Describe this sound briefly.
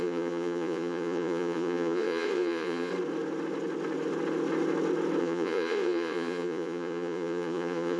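Traxxas Slash On Board Audio speaker playing a simulated engine sound: it starts up suddenly, runs steadily, and revs up and back down several times.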